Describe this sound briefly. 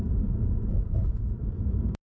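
Steady low rumble of a car being driven, heard from inside the cabin.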